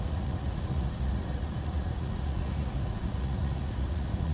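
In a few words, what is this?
hum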